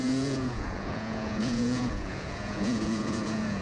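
2011 Yamaha YZ250 two-stroke single-cylinder dirt bike engine under load on a trail ride, its pitch rising and dropping as the throttle is worked, with two short revs about one and a half seconds in and near three seconds.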